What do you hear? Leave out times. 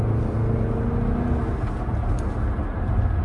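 Toyota Grand Highlander driving.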